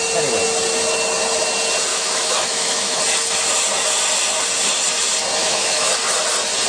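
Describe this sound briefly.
Vacuum cleaner running steadily with a high, even whine, its nozzle sucking up metal swarf from drilling and tapping.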